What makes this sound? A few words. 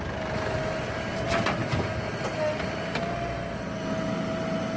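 backhoe loader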